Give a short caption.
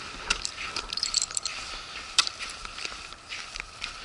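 Footsteps walking over pond ice, with irregular sharp clicks and clinks, like carried fishing gear jangling.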